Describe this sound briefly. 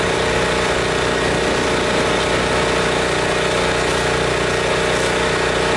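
Pressure washer's gas engine and pump running steadily at constant speed with an unchanging hum while the house is soaked through a downstream chemical injector.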